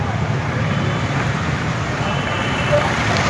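Steady background noise, a hum and hiss with a few faint high tones, growing somewhat louder in the last second.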